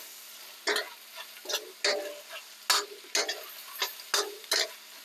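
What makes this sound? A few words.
wok ladle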